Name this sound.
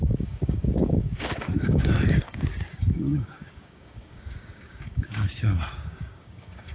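pigeon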